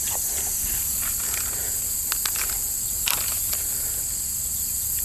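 Steady high-pitched hum of insects around a summer pond, with a faint low rumble underneath. A single sharp click about three seconds in, and a few faint ticks.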